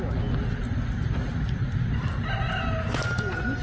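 A rooster crowing in the background about two and a half seconds in, ending on a held note. A single sharp crack comes a little after three seconds.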